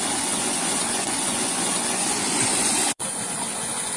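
Water gushing steadily from an irrigation pipe outlet and splashing into a pit, a continuous rush broken only by a momentary dropout about three seconds in.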